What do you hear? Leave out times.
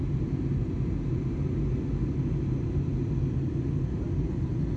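Jet airliner cabin noise heard from a window seat during the climb after takeoff: the engines and rushing airflow make a steady, deep roar with a faint steady hum higher up, unchanging throughout.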